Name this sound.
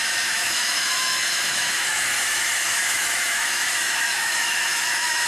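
sawmill machinery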